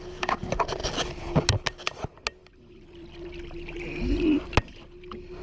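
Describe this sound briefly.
Lake water splashing and sloshing against the side of a boat as a large lake trout is held by hand in the water to revive it for release.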